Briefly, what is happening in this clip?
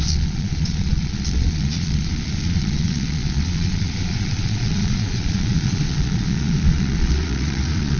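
Cessna 208 Caravan's PT6 turboprop running, heard from inside the cockpit.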